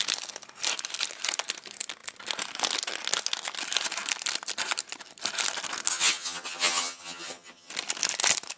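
Foil trading-card booster pack crinkling and tearing as it is ripped open by hand, a dense run of crackles throughout.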